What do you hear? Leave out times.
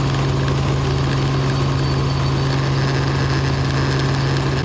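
Helicopter's engine and rotor running steadily, heard from on board: a constant low drone with a faint high whine above it.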